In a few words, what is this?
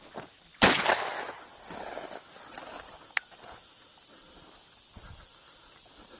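shotgun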